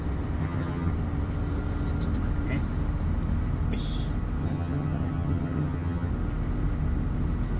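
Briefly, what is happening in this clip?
A tractor-trailer truck's diesel engine running at low speed, heard from inside the cab while manoeuvring, with three short sharp hisses of compressed air, typical of the air brakes.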